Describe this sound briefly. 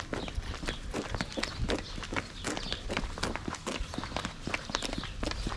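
Footsteps of several people walking briskly on a gritty road surface.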